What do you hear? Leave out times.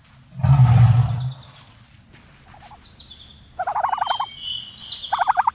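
A run of different animal calls, one after another.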